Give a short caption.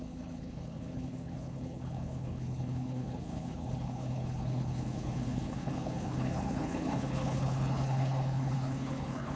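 Engine of a Ferris hydrostatic walk-behind commercial lawn mower running steadily under mowing load.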